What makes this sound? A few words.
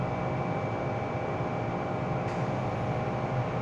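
subway train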